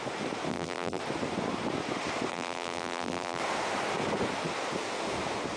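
Ocean surf breaking on the beach, with wind buffeting the microphone in uneven gusts.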